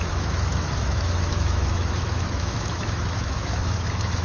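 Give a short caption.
Small garden pond waterfall splashing steadily into the pond, with a low rumble underneath.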